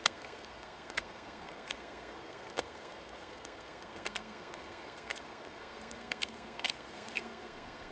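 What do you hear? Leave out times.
Swiss Army knife blade carving into a wooden branch.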